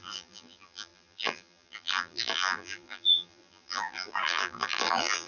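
Fine-tip marker pen scratching short, scattered strokes on sketchbook paper, with louder rubs and rustles of the hand moving across the page near the end.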